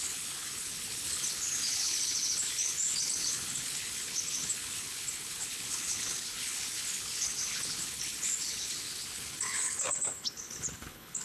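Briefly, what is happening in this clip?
Birds chirping over steady outdoor background noise.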